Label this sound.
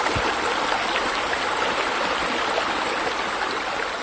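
water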